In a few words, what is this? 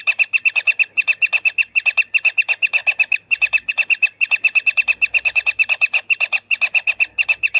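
kingfisher chicks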